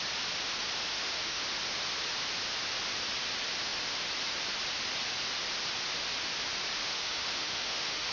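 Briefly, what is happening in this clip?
Steady hiss of FM receiver noise from an RTL-SDR software radio tuned to NOAA 19's 137.1 MHz APT downlink. The satellite has not yet risen, so there is no signal, only static.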